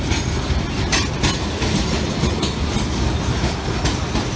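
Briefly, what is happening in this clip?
Freight train of steel grain hopper wagons rolling past with a steady low rumble and continual clickety-clack of wheels over rail joints.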